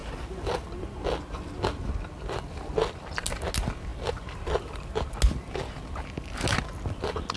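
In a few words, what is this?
chewing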